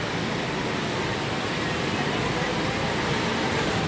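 Steady street traffic noise of cars and motorbikes, an even din with no single event standing out.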